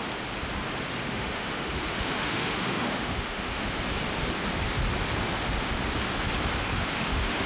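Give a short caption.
Small waves breaking and washing up on a sandy beach, swelling and easing in slow surges, with gusts of wind buffeting the microphone.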